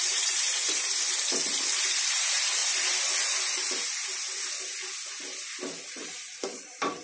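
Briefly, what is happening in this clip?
Chopped garlic sizzling in hot mustard oil in a metal kadai.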